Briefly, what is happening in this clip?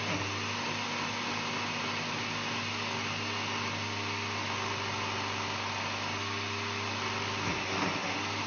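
Cecotec Mambo kitchen robot's motor running at speed 9, its blades chopping raw quince and lemon pieces in the steel jug.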